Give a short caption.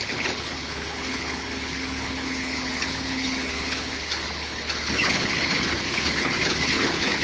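Excavator-mounted rotary drum cutter grinding into a concrete and rock wall: a continuous rough grinding rattle over the steady drone of the Liebherr excavator's engine.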